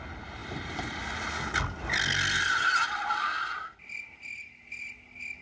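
Rimac Nevera's tyres scrubbing and squealing as the car slides, loudest from about one and a half seconds in. Near the end it gives way to a quieter stretch with short high beeps in a steady rhythm, a few a second.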